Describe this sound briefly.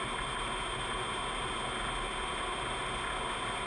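Steady cockpit noise of a C-5 Galaxy in cruise flight: a constant mix of airflow and engine noise carrying a few steady high tones.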